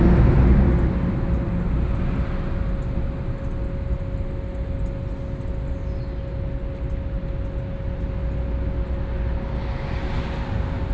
瑞芳區海濱里, New Taipei City - Traffic Sound
Standing on the roadside, Traffic Sound, Very hot weather
Sony PCM D50+ Soundman OKM II